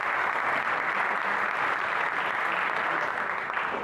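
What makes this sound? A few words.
applause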